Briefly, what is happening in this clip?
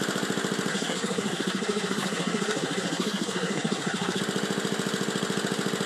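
Small petrol lawn mower engine dropping from higher revs to a steady idle, with a quick, even firing pulse.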